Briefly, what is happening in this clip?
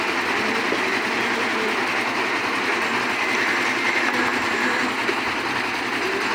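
Construction machinery at a concrete roof-slab pour running steadily, a loud continuous mechanical hum and clatter.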